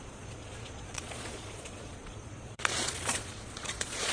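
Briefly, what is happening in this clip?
Leaves and twigs rustling with a few faint crackles as clusters of Burmese grape fruit are handled and picked from the tree.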